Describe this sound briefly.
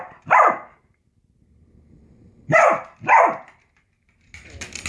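Dachshund barking in short groups of two or three barks.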